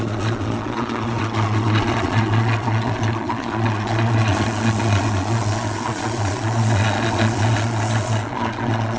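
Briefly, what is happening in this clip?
Small electric concrete mixer running, its drum turning with a steady, slightly pulsing motor hum.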